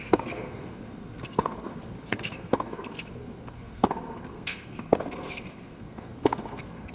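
Tennis rally on a hard court: a dozen or so sharp pops of the ball being struck by the rackets and bouncing on the court, coming irregularly about every half second to second.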